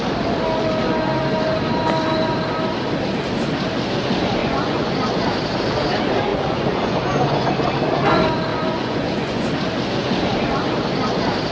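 Steady, dense city street noise of traffic and crowd voices, with a few faint brief horn-like tones. It cuts off suddenly just after the end.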